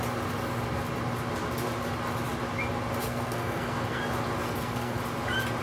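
Boston Terrier puppies giving a few brief high-pitched squeaks, starting about two and a half seconds in and coming more often near the end, over a steady background hum.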